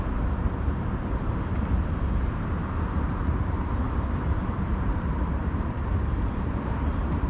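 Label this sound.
ambient rumble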